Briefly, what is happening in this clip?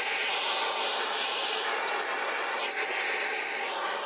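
Propane weed-burner torch running with a steady rushing noise as it scorches pallet-wood boards. The noise breaks off briefly a few times.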